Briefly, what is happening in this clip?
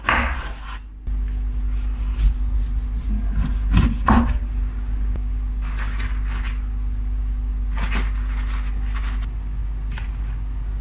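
A kitchen knife cutting an orange into wedges on a wooden cutting board: irregular knocks of the blade on the board, with slicing and rubbing sounds between them.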